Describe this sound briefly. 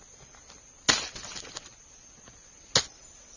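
Hand scraping loose soil and knocking stones aside: about seven sharp clicks and scuffs of stone on stone and dirt, at irregular intervals.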